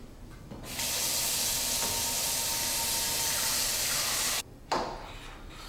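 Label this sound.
kitchen faucet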